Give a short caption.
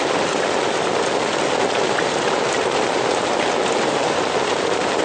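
Steady rain falling on a surface, a dense even patter with a few sharper drop ticks scattered through it.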